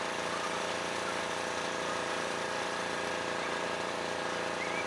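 An engine running steadily at one speed, a constant hum with a hiss over it.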